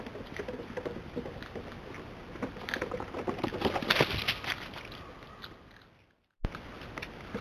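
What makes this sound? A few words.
otter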